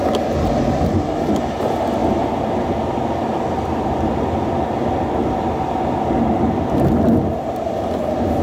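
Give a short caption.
Steady rumble of a car driving at town speed, engine and tyre noise on asphalt, with a couple of low thumps from bumps in the road.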